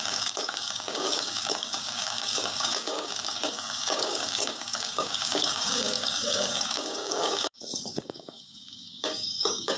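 Crushed garlic cloves sizzling and crackling in hot coconut oil in an iron kadhai as they are stirred with a ladle, for a tempering. The sizzle drops off suddenly about three quarters of the way through, leaving fainter frying and a few sharp clicks.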